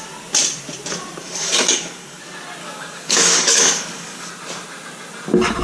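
Electric pop-up toaster: a few light clicks as bread is slotted in, then a sharp double clack about halfway through as the toast pops up.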